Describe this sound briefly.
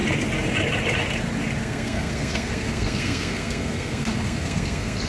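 Steady rain falling on leaves: an even hiss with many scattered drip ticks, over a faint low hum.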